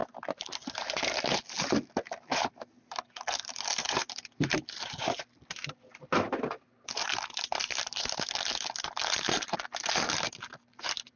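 Wrapping and packaging of a sealed trading card box being torn open and crinkled, in irregular rustles and rips, as the cards are pulled out.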